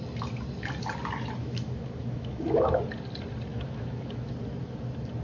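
Water dripping and sloshing as a small basin of water is emptied, with faint wet clicks of toys and hands over a steady low hum. A brief pitched sound with a sliding pitch comes about two and a half seconds in.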